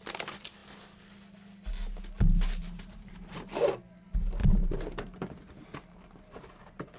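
Clear plastic wrapping crinkling with small handling clicks, then two dull thumps about two and a half and four and a half seconds in as an aluminium card briefcase is handled and set down on a table.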